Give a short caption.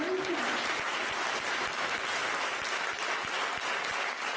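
Audience applauding steadily after the final dance.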